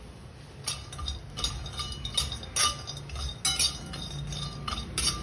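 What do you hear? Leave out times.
Flat metal spatula scraping and clinking against a metal kadhai as dried coconut pieces are stirred and tossed while dry-roasting without oil.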